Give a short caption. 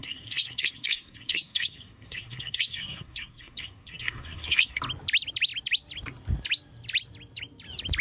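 Bar-winged prinia (ciblek) singing hard.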